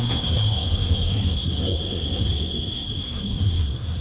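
A steady high-pitched whine, one thin tone held at a constant pitch over a low hum, fading out at the very end.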